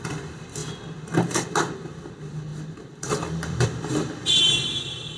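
Scissors cutting through the packing tape on a cardboard box: a few sharp snips and clicks, with a brief high-pitched scrape about two-thirds of the way through as the blade slides along the taped seam.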